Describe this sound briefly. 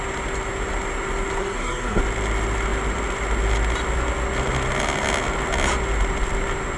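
Steady drone of a car driving, heard from inside the cabin through a dash camera's microphone: engine and road noise with a constant mid-pitched hum and a faint high whine, broken by a couple of soft clicks.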